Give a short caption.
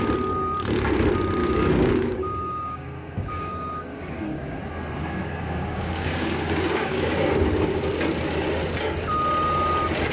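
John Deere compact track loader running hard with a skid steer brush cutter chewing into cedar, the noise surging several times as it bites. Its backup alarm beeps in two spells of short, evenly spaced beeps while the loader reverses.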